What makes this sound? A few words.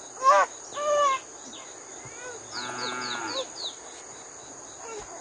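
baby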